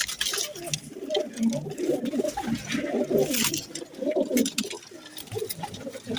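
Several domestic fighter pigeons cooing, low overlapping coos throughout, with scattered light clicks and one sharper click a little past halfway.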